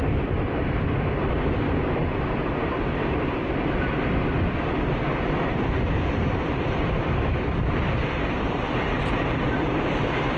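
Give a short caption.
Diesel-hauled container freight train approaching and passing.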